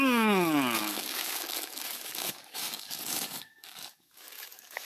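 A plastic packet of dry macaroni being torn open and crinkled by hand, crackling and rustling for the first few seconds. At the very start, the loudest sound is a voice-like tone that slides down in pitch for about a second.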